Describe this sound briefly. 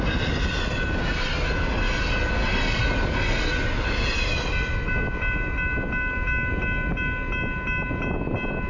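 Double-stack container freight train rolling through a level crossing, its wheels clacking over the rails in a steady rhythm, while the crossing's warning bell rings without pause.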